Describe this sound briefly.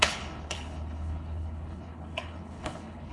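Plastic snap clips of a Lenovo ThinkPad T580's bottom cover clicking as fingernails pry along its edge: scattered sharp clicks.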